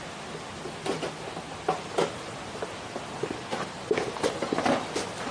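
Handling noises: a few scattered sharp clicks and knocks, the loudest about two and four and a half seconds in, from unpacking a new cordless lawnmower's parts.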